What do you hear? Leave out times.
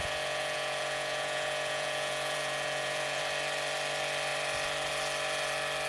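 StarQ W3 1800-watt portable high-pressure washer running steadily with a constant motor whine, its water jet spraying a wall.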